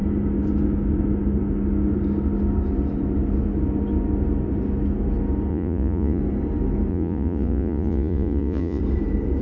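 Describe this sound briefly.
Class 158 diesel multiple unit running, heard from inside the passenger saloon: a steady low rumble from the underfloor diesel engine and the wheels on the rails.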